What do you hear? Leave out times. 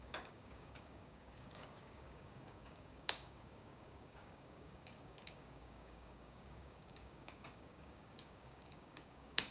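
Plastic Lego pieces being handled and pressed together.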